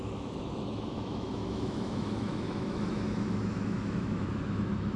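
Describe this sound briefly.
Motor cruiser's engines droning steadily as it passes at speed across the water, a low hum with some hiss, growing a little louder.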